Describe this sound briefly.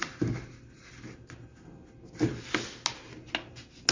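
A sheet of paper rustling and crinkling as it is turned, folded and pinched along its creases by hand, with scattered small taps and clicks.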